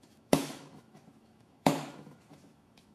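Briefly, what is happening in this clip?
Soft bread dough slapped down hard onto a countertop by hand during kneading.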